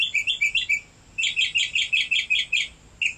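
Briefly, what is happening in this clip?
Small birds chirping in short, high, repeated notes.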